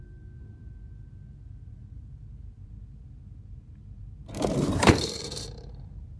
An old manual cash register open and close, a coin rattle and whirr
would love to see where and how it's being used.